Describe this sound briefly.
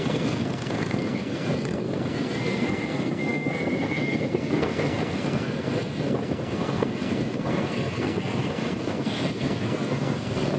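Wind buffeting the microphone with steady road and engine rumble from riding a two-wheeler in city traffic. A faint thin high tone sounds briefly early on.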